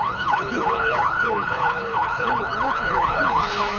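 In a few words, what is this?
siren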